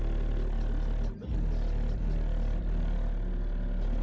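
Re Audio XXX car subwoofers in a new enclosure playing loud, deep sustained bass notes, heard from outside the car. The bass cuts out briefly about a second in and again near the end.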